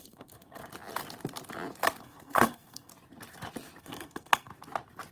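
Hands opening a cardboard toy box: the card scrapes and crinkles with irregular taps and clicks, the loudest about halfway through.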